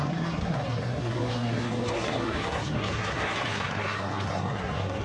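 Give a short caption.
A B-25 Mitchell's two Wright R-2600 Cyclone 14-cylinder radial engines running at takeoff power as the bomber lifts off and climbs past, with a loud, steady propeller drone.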